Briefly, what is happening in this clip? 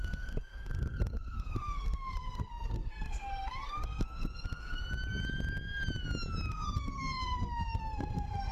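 An emergency vehicle's wailing siren.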